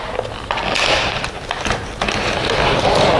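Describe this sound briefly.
Stiff plastic clamshell blister pack crackling and crinkling as it is bent and pried apart by hand, with many sharp clicks and pops.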